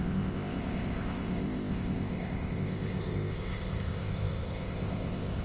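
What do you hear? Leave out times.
Motorcycle engine running at a steady cruise.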